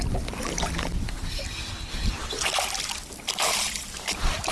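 A hooked zander splashing and thrashing at the water surface on the line, with a steady low rumble underneath.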